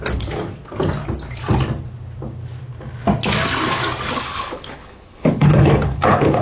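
Bathroom tap running for about a second and a half in the middle, amid knocks and splashes of water being handled at a basin in a small tiled room. The loudest sharp knocks and splashes come in the last few seconds.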